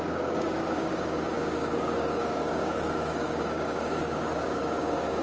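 Car running at steady speed, engine hum and tyre-on-road noise heard inside the cabin.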